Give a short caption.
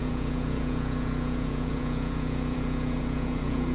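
Maxpeedingrods MXR4000 inverter generator's engine running steadily under about 1,350 W of load, with eco mode off.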